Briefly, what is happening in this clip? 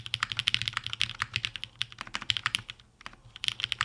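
Typing on a gasket-mounted Hyphen mechanical keyboard with lubed Kailh Brown-stem switches in MX Black housings, an aluminium half plate and GMK doubleshot ABS keycaps. A few single key presses first.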